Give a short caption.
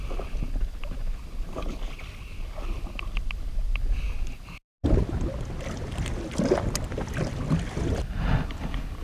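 Wind buffeting the microphone over water lapping against a jet ski hull, with light clicks and rustles of hands working a soft-plastic lure out of a snapper's mouth.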